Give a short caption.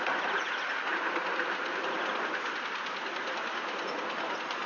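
A 5-inch gauge miniature steam train running along its track, its wheels giving a steady run of rapid clicks over the rail joints.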